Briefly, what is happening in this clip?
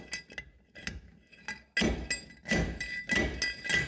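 Homemade slide hammer, an Audi brake disc used as the sliding weight, knocking an old rear wheel hub out of a Mercedes axle.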